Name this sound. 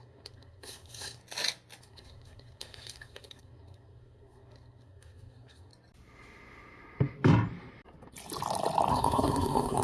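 water dispenser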